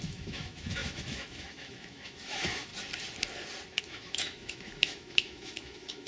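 A Doberman pinscher moving about on carpet close by: soft paw thumps as it runs up, a short rushing burst a couple of seconds in, then a handful of sharp clicks.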